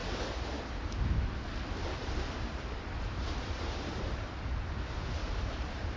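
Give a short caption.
Wind buffeting the microphone over a steady rush of water, with a heavy, uneven low rumble.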